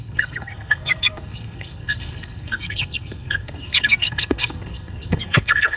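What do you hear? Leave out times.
Half-grown chickens peeping and clucking in quick, high calls as they feed, with a few sharp taps of beaks pecking close by.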